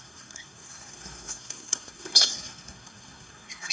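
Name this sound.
galah flock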